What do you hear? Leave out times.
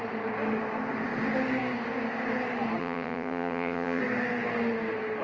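Engines of several Mitjet series race cars running hard on a street circuit: a steady, continuous engine note whose pitch drifts only slightly as the pack passes and pulls away.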